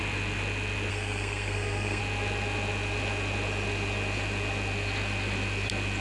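Steady low hum and hiss with a faint, constant high-pitched whine, broken by a single sharp click about five and a half seconds in.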